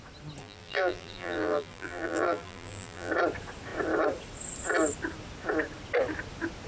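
Frogs calling: a run of short croaks, about one or two a second, starting about half a second in.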